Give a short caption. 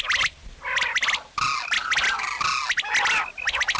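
Common quail calling over and over: a loud, dense run of rapid calls with only brief breaks. It is a quail-hunting lure recording.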